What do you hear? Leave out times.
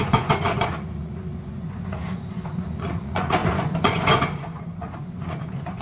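Hydraulic rock breaker on a Tata Hitachi crawler excavator hammering rock in several short spells of rapid blows, over the steady running of the excavator's diesel engine.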